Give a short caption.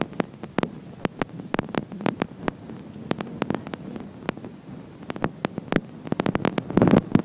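Scattered sharp clicks and crackles at irregular intervals.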